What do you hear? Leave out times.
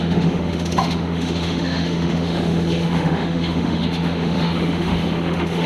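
A steady low electrical hum over a constant noise bed, with short high chirps scattered throughout.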